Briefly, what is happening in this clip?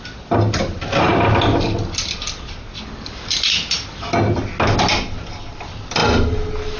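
Irregular metallic clinks, clatters and knocks as hand tools and bits of sheet metal are picked up and handled on a car's steel floor pan.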